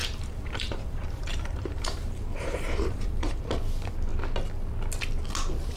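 Close-up chewing and crunching of food eaten by hand, including bites of a raw carrot stick, heard as many irregular crisp mouth clicks.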